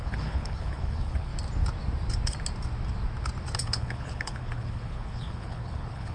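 Light metallic clicks and scrapes of a screwdriver prying at a rusted spark plug terminal on a small Stihl two-stroke engine. The clicks come irregularly, mostly in the middle stretch, over a low steady rumble.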